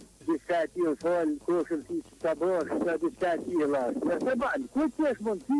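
A person talking without a break, a quieter moment in the first half-second, then continuous speech.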